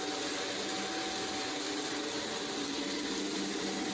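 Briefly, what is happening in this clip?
Lionel Legacy E6 AA model diesel locomotive set running on O gauge three-rail track: the onboard diesel engine sound plays steadily over the running noise of the motors and wheels, without letting up.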